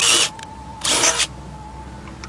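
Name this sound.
metal flashing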